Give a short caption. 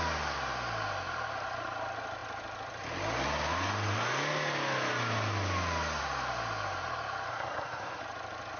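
Jaguar F-Pace's 2.0-litre four-cylinder turbodiesel idling and being revved.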